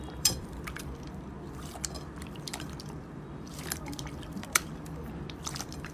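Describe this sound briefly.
Hands squeezing and kneading clear slime packed with small foam beads: the beads crunch and crackle in many scattered sharp clicks, with squishing.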